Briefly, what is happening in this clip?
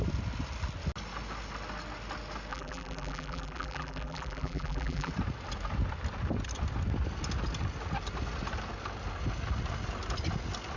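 Diesel engine of heavy earthmoving machinery running steadily.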